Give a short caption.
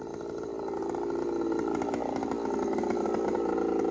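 Two-stroke petrol chainsaw running steadily, growing louder as it is carried closer.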